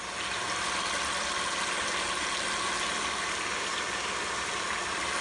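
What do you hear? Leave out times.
Electric hand mixer running steadily, its beaters whisking eggs in a glass bowl.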